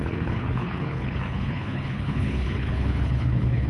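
Cars and a pickup truck driving past one after another, their engines running with a steady low drone.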